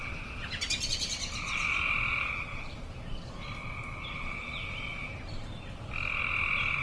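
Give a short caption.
Tree frogs calling.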